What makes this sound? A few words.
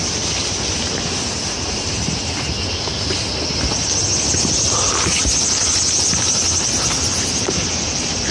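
insects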